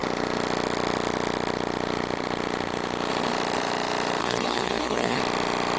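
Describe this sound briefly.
Audio System Radion 12-inch subwoofer driver played hard in free air, without an enclosure, as it is overdriven to blow it: a loud, harsh, distorted buzz and rattle from the flapping cone.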